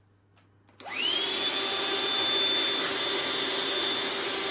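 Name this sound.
handheld vacuum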